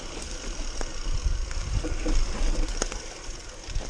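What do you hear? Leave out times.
Mountain bike descending a dirt forest trail: tyres rolling over dirt and roots with the bike rattling and scattered sharp knocks.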